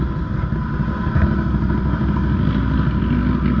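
ATV engine running steadily at low revs, rising slightly in pitch near the end.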